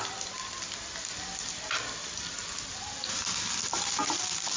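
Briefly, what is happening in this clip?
Sliced onions frying in hot ghee in a pan: a steady sizzle.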